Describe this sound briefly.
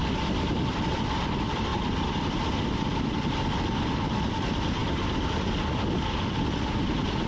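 Wind rushing over a bike-mounted camera's microphone at speed on a road-bike descent, mixed with tyre roar on asphalt, with a thin steady whine on top.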